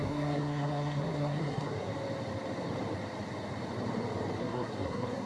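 Road and traffic noise heard from inside a moving car, with a steady low hum that stops about two seconds in.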